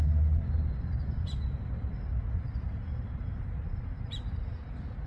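Spirit box sweeping through radio stations: a steady low, muffled static with two faint clicks.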